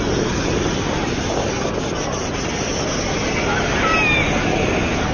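Crowded beach ambience: a steady low rush of gentle surf and wind on the microphone, with faint, distant shouts of people in the water near the start and again about three and a half to four and a half seconds in.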